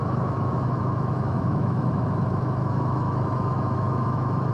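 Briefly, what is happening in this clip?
Honda Super Cub C125's 125 cc single-cylinder engine running steadily while the bike is ridden at an even pace, with a steady whine held over the engine note.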